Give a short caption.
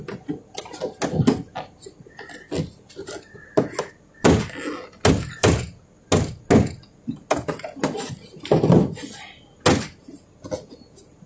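Irregular knocks and clicks of a plastic cover and wiring harness being handled against the bare inner panel of an Audi A4 B8 rear door, as the cable is fed through its rubber grommet.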